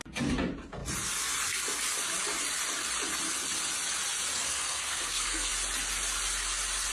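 Bidet tap running, a steady stream of water splashing into the ceramic bowl. A brief loud thump comes just before the water starts.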